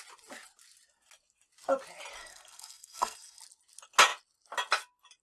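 Rustling and crumpling of packing material as glass dishes are lifted out of a box. Near the end come several sharp clinks and knocks of glassware, the loudest about four seconds in.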